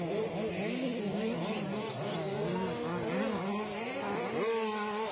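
Engines of radio-controlled racing trucks revving as they race, several at once, their pitches rising and falling quickly and overlapping.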